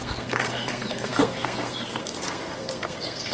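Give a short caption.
Several huskies moving about on wet stone tiles, their claws clicking irregularly, with odd knocks and snuffling as they nose at the ground.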